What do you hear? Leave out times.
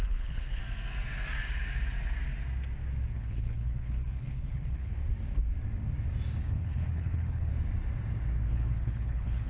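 Car driving along a paved highway, heard from inside the cabin: a steady low rumble of engine and tyre road noise, with a few brief swells of hiss.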